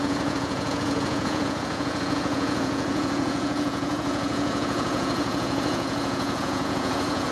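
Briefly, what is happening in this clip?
Power tiller's single-cylinder diesel engine running steadily under load, driving a mounted rice milling machine that is hulling paddy.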